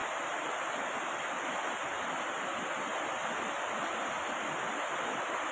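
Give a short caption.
River swollen with muddy floodwater after heavy rain, rushing fast over and around rocks as a steady, unbroken rush of water.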